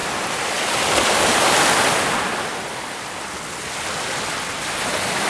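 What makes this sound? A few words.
ocean waves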